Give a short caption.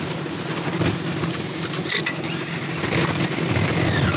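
A steady low hum like a distant motor.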